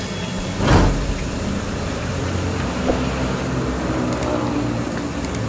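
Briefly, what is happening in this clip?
Steady street-traffic rumble of passing road vehicles.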